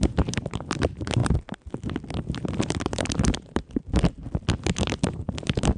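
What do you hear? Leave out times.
Clear plastic bags crinkled and rubbed directly against two microphones, giving a dense crackle over a low rumble from the handling, with a few brief pauses.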